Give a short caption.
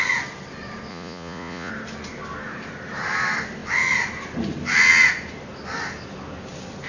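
Crows cawing repeatedly: short harsh calls in quick runs of two or three, some fifteen in all.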